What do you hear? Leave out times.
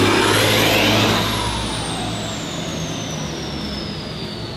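Engine of a BMW E92 3 Series coupe accelerating past in a tunnel.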